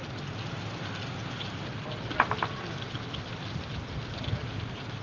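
Oil sizzling steadily in a pan over an open wood fire, with faint crackles from the fire. A brief high call, like a cat's meow, stands out about two seconds in.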